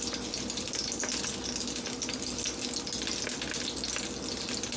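Butter and oil heating in a cast iron skillet: a faint, steady sizzle with many small crackling pops.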